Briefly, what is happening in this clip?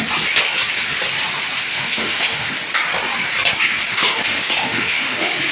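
Heavy rain and hail falling hard: a dense, steady hiss thick with the sharp ticks of hailstones striking the ground and vehicles.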